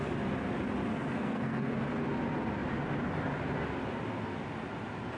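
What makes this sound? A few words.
rushing noise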